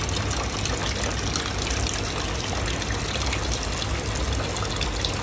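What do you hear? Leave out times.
Water from a bamboo-tube waterfall fountain pouring and trickling into an aquarium tank, a steady, unbroken splashing.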